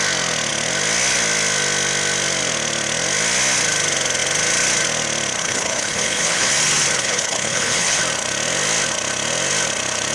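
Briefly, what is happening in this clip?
Tractor engine running close up.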